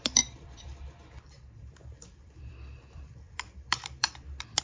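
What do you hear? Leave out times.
Metal spoon clinking against a glass bowl while stirring a frothy yeast batter.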